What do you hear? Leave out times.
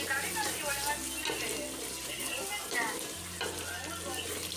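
Onion and tomato masala frying in oil in an aluminium pot, sizzling steadily, while a wooden spatula stirs it and scrapes the pot, with a sharp click from the spatula every so often.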